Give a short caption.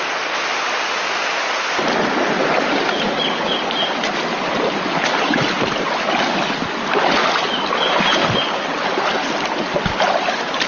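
A steady, even rush of water.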